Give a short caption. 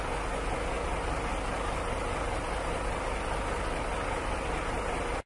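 Big-tyred mud-bogging buggy's engine running loud and steady as the buggy churns through a mud pit.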